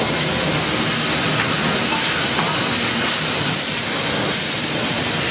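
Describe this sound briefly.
Chip-N-Saw sawmill machine running, its chipping heads and saws cutting a log into a squared cant: a loud, steady, hissing mechanical din that does not let up.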